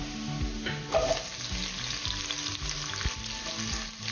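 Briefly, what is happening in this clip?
Sliced red onions and ginger sizzling steadily in hot oil in a pot, sautéed as the first step of the dish.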